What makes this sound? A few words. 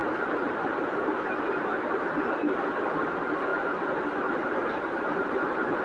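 background noise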